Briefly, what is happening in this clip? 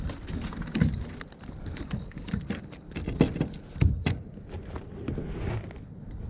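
Irregular knocks and clatter on wooden dock boards as a landing net holding a freshly caught coho salmon is handled and shifted about. Wind rumbles on the microphone underneath.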